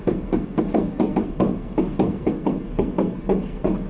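A rapid run of light taps from a stylus or pen striking a tablet writing surface while drawing and handwriting, about five taps a second.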